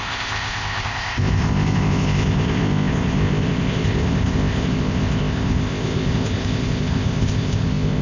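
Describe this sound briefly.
Landini tractor engine running steadily under load.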